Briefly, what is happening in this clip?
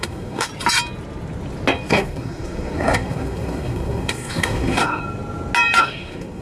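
Steel spoon stirring and scraping in a steel pan of simmering fish curry, with repeated sharp clinks over a steady hiss.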